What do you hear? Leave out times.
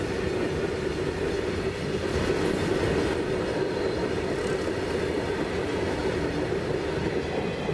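Loaded freight wagons rolling past close by.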